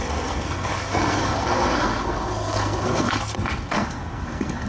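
Skateboard wheels rolling on pavement, a steady rumble that grows as the skater approaches, then two sharp clacks of the board about three and four seconds in as he pops into the air.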